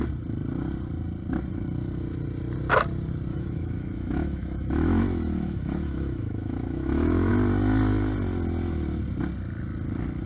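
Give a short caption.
Honda Tornado trail bike's single-cylinder four-stroke engine running at low revs and blipped a few times while the bike is worked slowly up a steep rocky climb.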